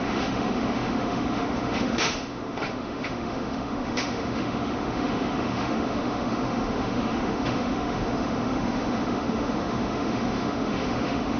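A steady whirring hum like a fan running, with one sharp knock about two seconds in and a lighter click a couple of seconds later.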